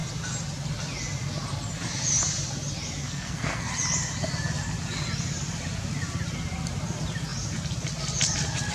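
Outdoor ambience: a steady low rumble with a few short, high chirps now and then, and a patch of light clicking and rustling near the end, fitting small hands picking through dry leaf litter.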